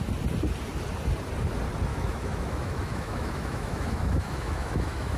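Car driving through deep floodwater: a steady rush of water washing against the body and a low rumble, with a couple of brief low thumps near the end.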